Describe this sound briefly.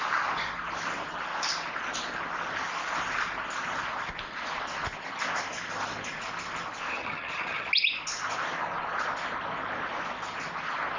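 Classroom room tone.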